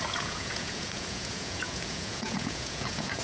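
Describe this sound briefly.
Steaks sizzling on a stick grill over hot embers: a steady hiss with scattered crackles.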